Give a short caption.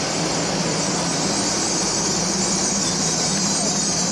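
Great Western Railway passenger multiple-unit train moving slowly alongside the platform: a steady, loud hiss with a low hum underneath.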